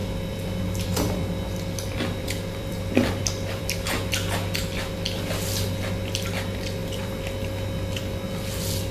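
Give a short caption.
Fingers mixing and mashing rice with fish curry on a plate: faint soft squishes and scattered light clicks against the plate, over a steady low hum.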